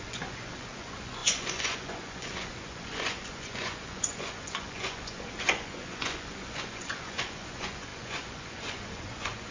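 Raw Aji Limon pepper being bitten and chewed: irregular small crunchy clicks, with sharper ones about one and a half seconds in and about five and a half seconds in, over a steady low room hum.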